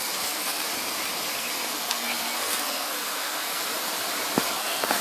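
Steady rush of running water from a stream or waterfall out of sight, an even hiss with no change in level, with a couple of faint clicks near the end.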